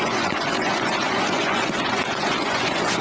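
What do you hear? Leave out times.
Steady rain falling, an even hiss that holds throughout.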